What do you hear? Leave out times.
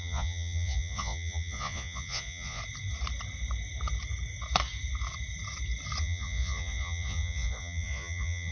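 A dog gnawing on a meaty bone: scattered cracks and crunches of teeth on bone, over a steady high-pitched background tone and low rumble.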